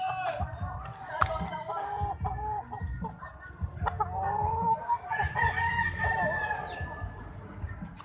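Several gamefowl roosters crowing and clucking, their calls overlapping, with a longer crow in the second half.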